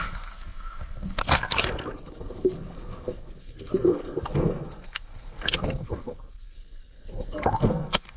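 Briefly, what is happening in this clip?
Water sloshing and gurgling close to the microphone, with irregular splashes throughout.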